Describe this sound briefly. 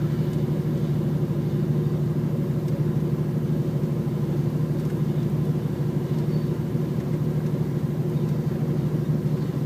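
Slow-moving freight train rolling through a grade crossing: a steady low rumble and hum with no break and no clear rhythm of wheel clicks.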